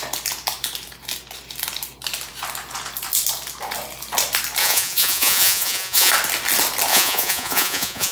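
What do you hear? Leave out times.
Foil wrapper of a Pokémon trading-card booster pack being torn open and crinkled.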